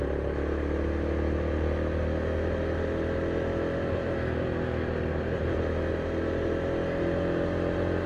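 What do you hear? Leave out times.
KTM Duke 390's single-cylinder engine, stock exhaust, running under way.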